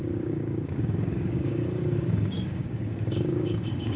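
Motorcycle engine running low and steady while crawling through a traffic jam among other motorcycles and tricycles. Faint short high tones repeat in the second half.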